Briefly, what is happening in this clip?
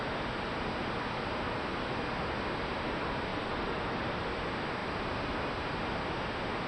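Steady rush of airflow over the onboard camera's microphone as the small foam Eachine Micro Skysurfer flies, with a faint steady whine from its electric motor and propeller underneath.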